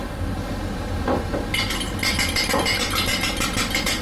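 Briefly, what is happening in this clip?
An egg being beaten in a small glass.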